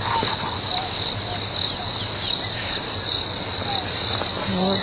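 Insects trilling steadily on one high, continuous note.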